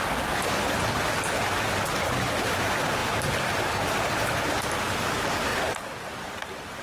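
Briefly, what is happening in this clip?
Steady hiss of water, with scattered sharp ticks like drips.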